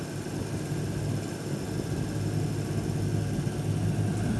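Catamaran's diesel engine running with a steady low hum while the boat is backed down in reverse to dig in and set its anchor.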